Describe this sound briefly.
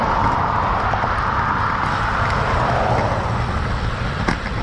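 Steady wind and road noise on a moving road bicycle's camera microphone, with passing motor traffic swelling and fading.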